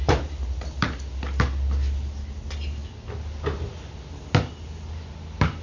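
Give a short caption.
Basketball thudding against the backboard and rim and bouncing on concrete: about eight sharp, irregularly spaced knocks over a steady low rumble.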